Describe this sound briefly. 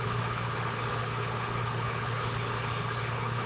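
Engine of a yellow rail maintenance-of-way machine idling steadily with a deep hum.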